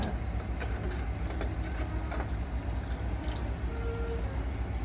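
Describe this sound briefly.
Tata Hitachi 120 excavator's diesel engine running steadily under load as it lifts a large boulder and swings it over to a truck.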